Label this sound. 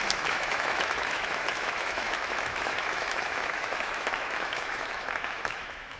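audience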